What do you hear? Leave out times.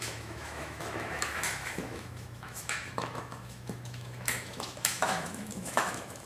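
Shih Tzu puppies playing with an empty plastic water bottle: scattered knocks and crackles of plastic and paws.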